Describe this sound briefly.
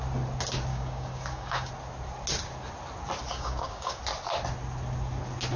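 Scattered faint clicks and rustles of paper and card being handled as foam adhesive Dimensionals are peeled from their backing sheet for a paper sentiment, over a low steady hum.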